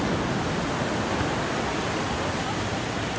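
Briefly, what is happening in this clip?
Small waves breaking and washing up the beach: a steady rush of surf.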